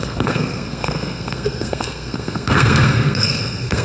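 A basketball bouncing on a hardwood gym floor: faint knocks at first, then one loud bounce about two-thirds of the way in, with a short rubber sneaker squeak just after it and another sharp knock near the end.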